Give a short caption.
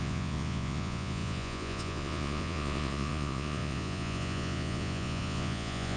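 John Deere 1020's 2.5-litre three-cylinder diesel engine running steadily.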